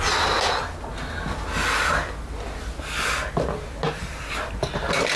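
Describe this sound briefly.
Empty plastic drinks bottle crinkling and crackling as it is handled, in several short bursts.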